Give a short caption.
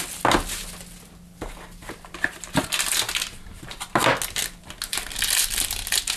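Foil wrapper of a trading-card pack being torn open and crinkled by hand, an irregular run of crackling and ripping.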